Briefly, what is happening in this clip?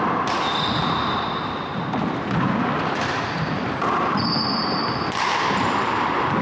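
Racquetball rally in an enclosed court: the ball cracks off racquets and walls again and again, each hit echoing. Short high squeaks of court shoes on the hardwood floor come between the hits.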